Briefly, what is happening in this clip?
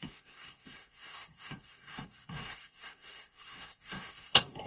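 A cloth being rubbed and scrubbed over the rusty steel blades of old giant scissors, in repeated back-and-forth strokes, with a few sharp clacks of the metal against the stone tabletop.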